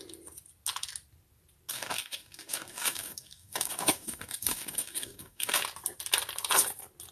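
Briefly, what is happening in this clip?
Foil wrapper of a block of cream cheese being peeled open by hand, crinkling and tearing in irregular bursts.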